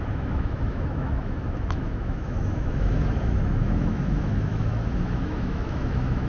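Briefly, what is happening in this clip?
City street ambience: a steady rumble of car traffic driving past, with engine hum low in the mix.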